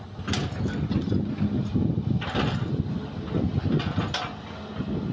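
Hitachi hydraulic excavator's diesel engine working under load as it swings and digs, a steady rough rumble. Three short, sharp noisy bursts come through it, about half a second, two and a half seconds and four and a half seconds in.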